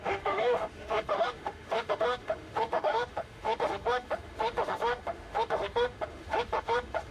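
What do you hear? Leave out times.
An auctioneer's rapid bid chant in Spanish, calling rising prices in quick succession through a microphone and loudspeaker.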